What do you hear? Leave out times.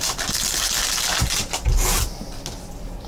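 Foil wrapper of a trading card pack being torn open and crinkled by hand, dense crackling with sharp snaps.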